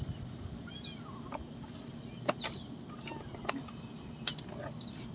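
A bird calling: short whistled notes that fall in pitch, repeated about once a second, with a few sharp clicks in between.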